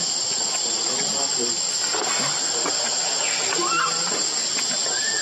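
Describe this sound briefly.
Steady high-pitched insect drone of a forest.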